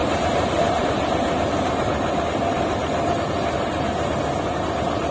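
HIND combine harvester running steadily while cutting and threshing a standing paddy crop: constant engine and machinery noise with a steady hum.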